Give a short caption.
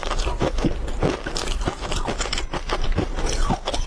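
Close-miked biting and chewing of frozen shaved ice coated in matcha powder: loud, dense, irregular crunching and crackling as the ice is bitten and broken up between the teeth.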